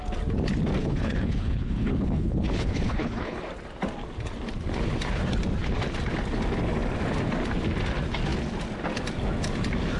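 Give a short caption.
Mountain bike ridden fast down a rough dirt trail: heavy wind buffeting on a body-mounted camera microphone, with frequent knocks and rattles from the bike over rough ground.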